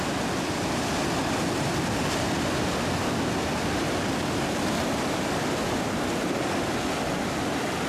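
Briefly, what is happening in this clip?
Sea surf breaking over a rocky shore: a continuous rushing roar that holds at one level, with no single wave crash standing out.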